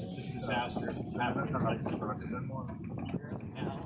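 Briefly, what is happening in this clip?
People talking over the steady low rumble of a car driving on beach sand.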